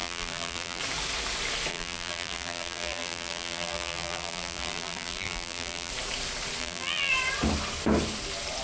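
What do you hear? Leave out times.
Small whole fish deep-frying in a wok of hot oil, a steady sizzling hiss, while a cat meows.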